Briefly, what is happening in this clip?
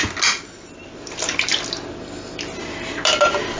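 A tin can clinking and knocking against a metal cooking pot as diced tomatoes are tipped in. Scattered single clicks.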